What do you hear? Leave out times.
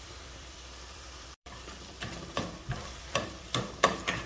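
A spatula scraping and tapping against a nonstick frying pan as napa cabbage, fish balls and shrimp are stir-fried.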